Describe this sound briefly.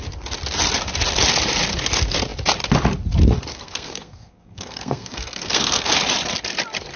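A thin plastic carrier bag crinkling and rustling unevenly as packaged food containers are lifted out of it.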